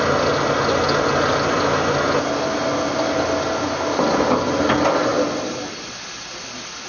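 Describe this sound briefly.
Stainless-steel electric rice-flour mill running steadily as it grinds rice into flour, with a humming motor.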